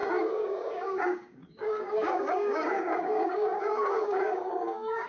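A large pack of hunting hounds, a cross of English foxhound and French Poitevin, howling together in a continuous chorus of many overlapping voices, with a brief lull about one and a half seconds in. The pack is worked up at feeding time.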